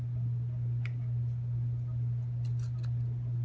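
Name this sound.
electrical plug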